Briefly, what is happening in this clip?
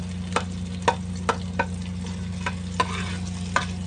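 Metal spoon stirring and scraping garlic, onion, ginger and chili frying in oil in an aluminium pot, with irregular clicks and taps of the spoon against the pot; the aromatics are being sautéed. A steady low hum runs underneath.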